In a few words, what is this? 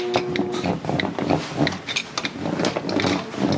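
voices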